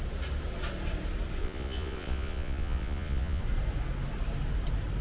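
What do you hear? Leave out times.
Steady low rumble of a Saen Saep canal express boat's engine running under way.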